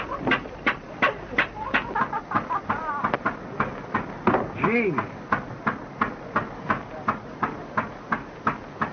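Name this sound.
voice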